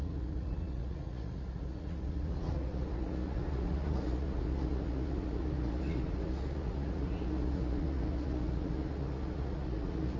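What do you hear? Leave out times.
Delhi Metro train heard from inside the coach: a steady low rumble and running noise with a constant hum throughout.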